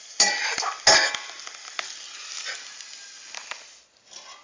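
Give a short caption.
Goose meat frying in hot fat in a pan over a wood fire.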